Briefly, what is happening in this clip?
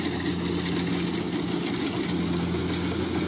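Kubota DC-70 rice combine harvester's diesel engine and machinery running steadily at a constant level while harvesting.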